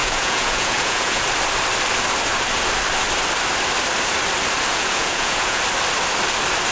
Sounds of water escaping from closed lock gates